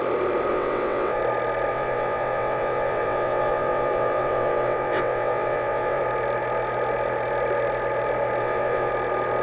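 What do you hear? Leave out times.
Loud, steady electric-motor whine and hum of an RC model submarine running submerged, picked up by its onboard camera.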